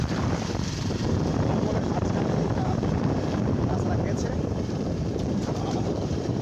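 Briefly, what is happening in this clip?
Wind rushing over the phone's microphone on a moving motorcycle, with the motorcycle's engine running underneath as it rides along a rough road.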